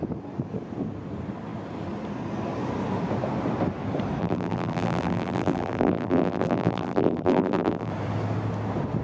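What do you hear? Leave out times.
City street traffic noise.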